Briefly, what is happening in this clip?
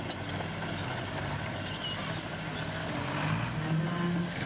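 Diesel engines of a dump truck and a small crawler dozer running, revving up and down.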